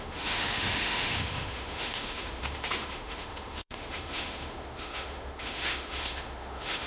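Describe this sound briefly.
Dry leaf litter and twigs crackling and rustling underfoot and in hand as dry sticks are gathered off the ground, with irregular sharp snaps of twigs.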